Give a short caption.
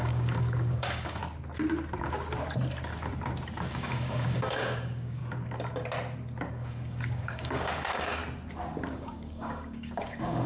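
Water splashing and sloshing in a plastic basin as plastic feeding-bottle parts are rinsed by hand.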